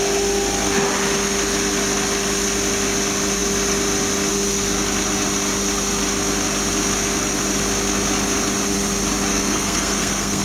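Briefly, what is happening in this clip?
Electric foam shredder running steadily as foam blocks are fed in: a constant motor hum under a strong, airy hiss.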